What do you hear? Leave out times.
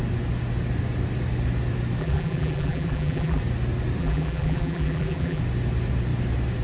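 Steady low hum with an even soft hiss: reef aquarium pumps and water circulation running.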